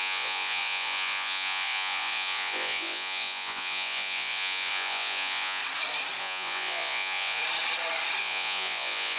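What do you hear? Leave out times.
H0 model train running along the track: a steady whirring hiss with a few faint clicks.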